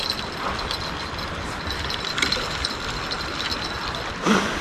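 River water flowing steadily, with faint irregular ticking and one brief louder sound with a falling pitch about four seconds in.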